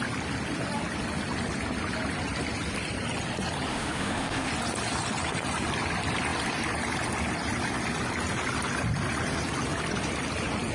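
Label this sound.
stream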